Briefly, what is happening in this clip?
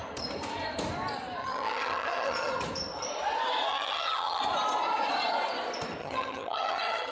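Indoor volleyball rally in a gymnasium.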